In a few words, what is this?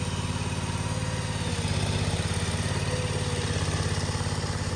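small engine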